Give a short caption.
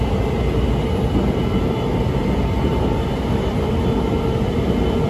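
Interior of a Guangzhou Metro Line 22 train running at speed between stations: a steady heavy rumble of wheels on rail with rushing noise, and faint steady whining tones from the traction drive over it.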